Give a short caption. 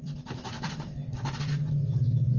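Kitchen knife cutting raw chicken thigh fillet into cubes on a wooden cutting board: irregular taps and scrapes of the blade on the board.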